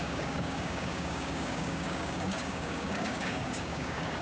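Kobelco SK130 hydraulic excavator's diesel engine running steadily under load over rushing floodwater, with a few knocks about halfway through as the bucket works against a boulder in the current.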